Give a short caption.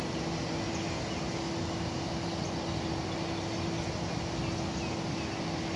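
Steady outdoor background noise: a constant low hum that holds even, with no breaks.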